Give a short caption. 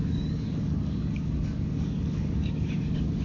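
A steady low mechanical hum, like a motor running nearby.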